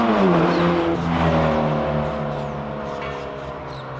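A car's engine revving hard as it drives past, its note dropping in pitch early on as it goes by, then holding lower and fading away.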